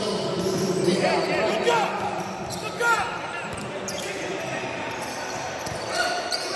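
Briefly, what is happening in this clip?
Basketball bouncing on a hardwood gym floor during play, with a few brief high squeaks, likely from sneakers on the court, and voices of players and spectators echoing in a large hall.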